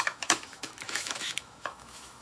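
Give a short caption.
Cardboard boxes and product packaging being handled: a scatter of light taps and clicks.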